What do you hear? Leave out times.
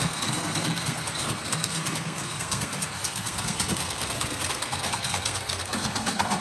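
Model electric trains running on their track: a steady small-motor hum with fast clicking of the wheels over the rails.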